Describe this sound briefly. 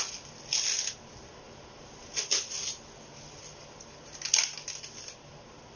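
Plastic cling film crinkling and rustling in short, scattered bursts as it is handled to wrap balls of cold porcelain clay.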